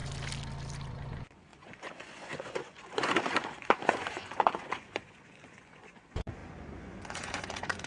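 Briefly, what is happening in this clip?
Car tyre slowly rolling over and crushing objects one after another, with the car's engine idling between crushes.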